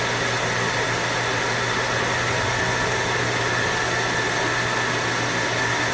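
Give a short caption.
DoAll Romi 13-5 engine lathe switched on by its spindle lever and running steadily with an empty chuck and no cut.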